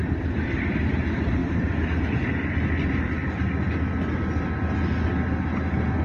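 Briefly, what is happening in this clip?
Freight train cars rolling past close by: a steady rumble of steel wheels on rail.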